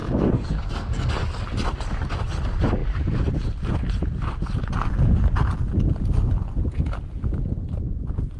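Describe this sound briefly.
Wind buffeting the microphone on open lake ice, with footsteps crunching on the snowy ice surface.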